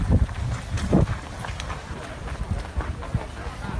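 Wind buffeting the microphone as a steady low rumble, with footsteps on a gravel path and scattered crowd voices, one short voice about a second in.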